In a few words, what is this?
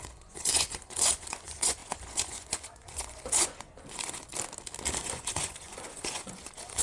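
plastic bag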